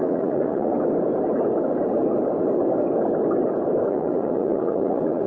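Steady, muffled underwater water noise, an even rush with no distinct tones.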